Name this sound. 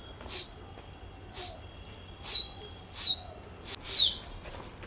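bird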